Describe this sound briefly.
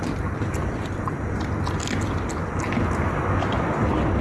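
A dog chewing and biting at chicken wing and shoulder pieces on pavement, with several sharp clicks of teeth on bone scattered through, over a steady low rumble.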